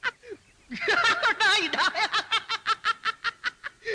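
A person laughing in a long run of quick, high-pitched bursts, about five or six a second, after a brief lull near the start.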